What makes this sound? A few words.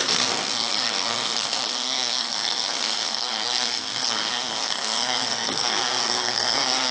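welder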